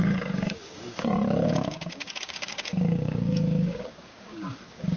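Male lions growling and snarling at each other in an aggressive face-off, in four deep rough bursts, the second the loudest, with a fast rattling pulse.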